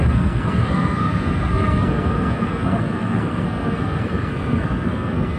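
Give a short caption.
A Prague tram running, heard from inside the car: a steady rumble of wheels on the rails, with a steady high whine over it.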